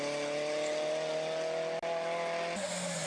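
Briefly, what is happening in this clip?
Rally car engines run hard at high revs. The note climbs and drops back sharply with each upshift as a car accelerates away.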